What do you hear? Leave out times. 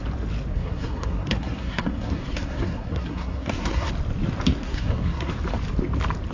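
Waterfront ambience: wind rumbling on the microphone over water lapping around moored gondolas and their pilings, with scattered light knocks and clicks.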